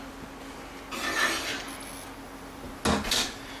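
A metal muffin tin scraping as it is drawn out of an electric oven, followed by two sharp knocks about three seconds in as the oven door is shut.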